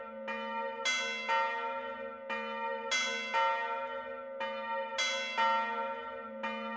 Rue du Maréchal Foch, Brillon, France - Brillon (Nord) - église St-Armand
Brillon (Nord)
église St-Armand
Volée cloche grave + tintement cloche aigüe